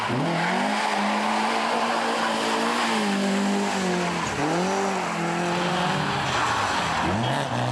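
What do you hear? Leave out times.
Historic rally car engines revving hard through a tight corner.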